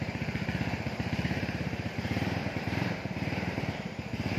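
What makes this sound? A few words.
motor scooter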